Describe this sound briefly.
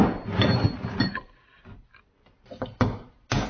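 Steel clattering and scraping as the Subaru center differential is handled and set into a steel fixture.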